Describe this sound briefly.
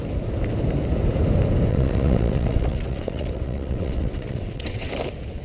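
Mountain bike rolling fast down a rough dirt trail: a steady low rumble of tyres and wind on the helmet microphone, with sharp clicks and rattles from the bike over bumps.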